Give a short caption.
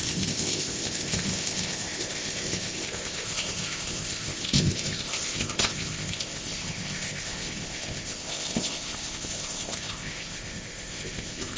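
A few sharp knocks in a stainless steel sink.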